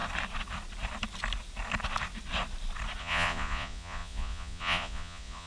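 A person walking with the camera along a path: irregular breathing and footsteps, over a low rumble of wind on the microphone.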